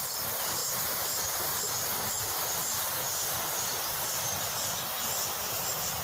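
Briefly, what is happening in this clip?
Insect chorus of cricket-like chirping, a high pulsing trill that goes on steadily, over a steady background hiss.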